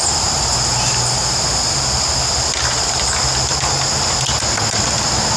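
Steady chirring of crickets, with a few sharp clicks: one about two and a half seconds in and a small cluster near the end.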